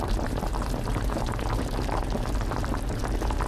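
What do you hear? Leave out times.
Water boiling under a miniature bamboo steamer: a steady bubbling hiss crowded with small pops and crackles.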